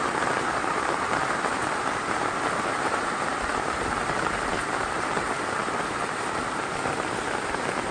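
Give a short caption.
Heavy rain falling steadily, an even, unbroken hiss of downpour with no let-up.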